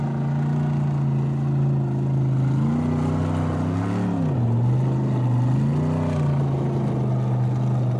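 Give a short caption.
Mud truck's engine running hard at high revs as it churns through a mud pit, its pitch mostly held high and steady.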